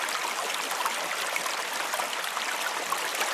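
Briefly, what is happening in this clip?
Aquarium water trickling and bubbling: a steady, even trickle with many faint pops of bubbles.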